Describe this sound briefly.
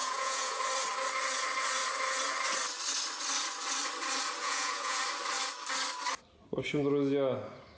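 Manual stick arc welding of rebar onto a small steel plate: a crackling, sputtering arc that stops and restarts several times.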